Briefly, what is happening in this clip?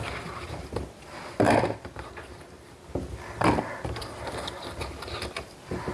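Kitchen knife cutting peeled potatoes on a wooden cutting board: about five sharp knocks of the blade striking the board, at uneven intervals.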